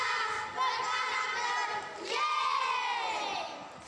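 A group of children shouting a cheer together in unison, in three long drawn-out calls, the last one falling in pitch.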